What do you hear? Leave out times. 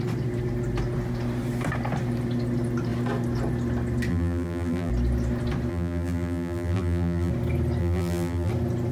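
Aquarium hang-on-back filter running: a steady electric hum with water trickling and dripping back into the tank.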